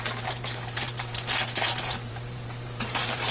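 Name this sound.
plastic bag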